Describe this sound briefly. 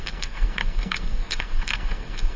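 Mountain bike clattering over a rough trail: a steady, irregular rattle of many small clicks and knocks, with tyres crunching on dirt and gravel.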